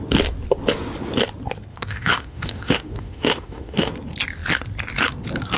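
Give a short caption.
Close-miked crunching and chewing of small deep-fried rice-field crabs, the shells cracking between the teeth in rapid bites.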